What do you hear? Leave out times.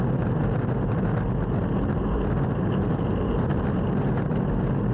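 Longboard wheels rolling over pavement: a steady, loud rumble.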